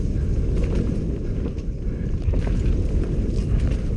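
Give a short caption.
Wind buffeting a helmet-mounted camera's microphone during a fast mountain-bike descent on a dirt trail, a steady low rush mixed with tyre noise, with a few sharp clicks from the bike.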